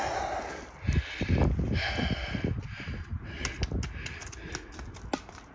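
A rock sent down a steep slope of loose quartz mine tailings, knocking and clicking against the stones as it tumbles, a string of irregular knocks lasting several seconds.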